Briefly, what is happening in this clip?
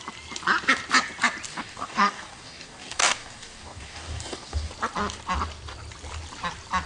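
Ducks quacking, short calls coming in runs with brief pauses between them.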